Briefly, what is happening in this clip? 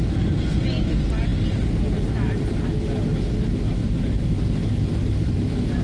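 Airliner cabin noise on the ground at night: a steady, loud low rumble of the engines and the plane rolling, heard from inside the cabin.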